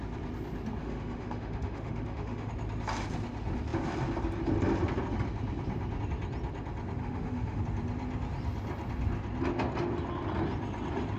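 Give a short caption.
Tracked hydraulic excavator at work: its diesel engine runs steadily, with intermittent clanks and rattling.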